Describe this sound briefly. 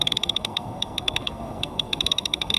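Fishing reel's clutch (drag) ratchet clicking as a hooked barbel pulls line off the spool.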